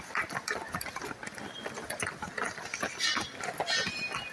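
Runners' footsteps on a dirt track, a few quick footfalls a second, with a last few claps from onlookers right at the start.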